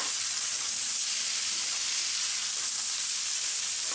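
Sliced potatoes and dill leaves frying in hot oil in a kadhai give a steady sizzle while a spatula stirs them.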